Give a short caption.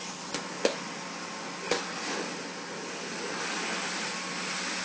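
Canister vacuum cleaner running, a steady hum under a hiss of air through the hose that swells and fades as the floor nozzle is moved about. A few sharp knocks of the nozzle against the floor stand out.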